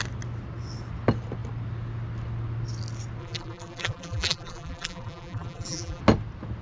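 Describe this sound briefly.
Scattered small clicks and scrapes of a plate and food being handled at a table.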